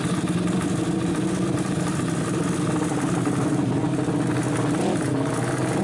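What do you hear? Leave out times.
A 200cc Honda drag-bike engine running loud and continuously, revving up and down.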